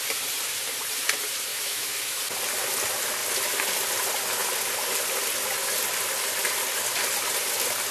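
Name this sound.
rain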